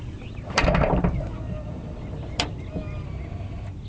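Chevrolet Silverado EV power front-trunk lid being pulled down with a thump about a second in. Its automatic closing mechanism then takes over, with a sharp latch click about two and a half seconds in and a faint motor whine after it.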